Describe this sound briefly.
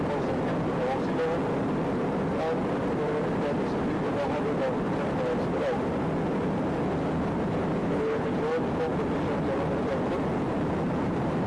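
Steady, loud engine and airflow drone of a small aircraft, heard from inside the cabin.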